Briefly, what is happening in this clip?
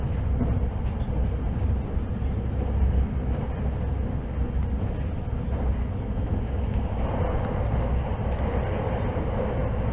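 Interior running noise of a limited express electric multiple unit travelling at speed: a steady low rumble of wheels and running gear on the rails.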